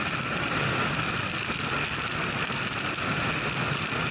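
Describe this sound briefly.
Motorcycle cruising at about 100 km/h: a steady rush of wind over the onboard camera mixed with engine and road noise, unchanging throughout.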